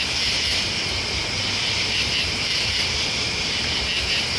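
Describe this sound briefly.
Night chorus of crickets and other insects.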